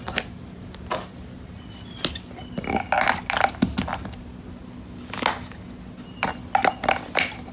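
Small toys being handled and set down on a table: scattered taps and clicks, with busier clusters about two and a half seconds in and about six and a half seconds in, and a quick run of about eight light ticks near the end.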